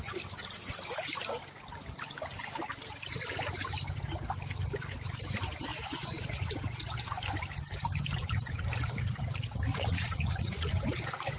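Water trickling and splashing, with many small irregular splashes and drips.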